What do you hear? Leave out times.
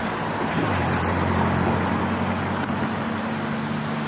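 Road traffic close by: motor vehicle engines running and passing over a steady roadway hiss.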